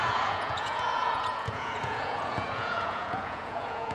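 Basketball bouncing on a hardwood court floor in a run of irregular thumps, under a steady background of voices from players and spectators.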